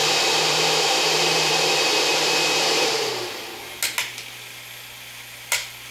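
An electric fan runs at speed with a steady hum, then slows about three seconds in, dropping in pitch and getting much quieter. Three sharp clicks follow: two close together, then one more about a second and a half later.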